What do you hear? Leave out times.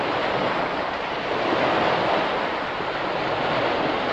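Small waves washing onto a shore.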